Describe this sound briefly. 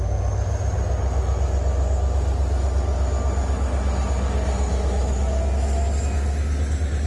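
Short passenger train running at the station.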